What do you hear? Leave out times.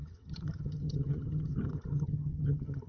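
Underwater ambience heard through a camera housing on a rocky reef.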